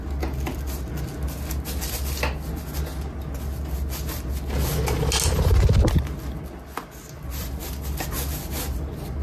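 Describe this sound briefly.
A crisp, pan-fried gözleme being cut into wedges with the edge of a wooden spatula, the crust scraping against parchment paper, over a steady low hum.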